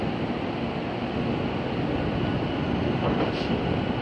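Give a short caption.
JR Kyushu 813-series electric multiple unit running slowly into the platform, with a steady rumble of wheels on the track.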